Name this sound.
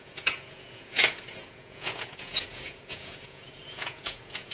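cling film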